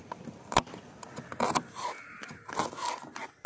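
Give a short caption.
Knife slicing shallots on a cutting board: a quick, irregular run of sharp taps as the blade cuts through each small onion and strikes the board.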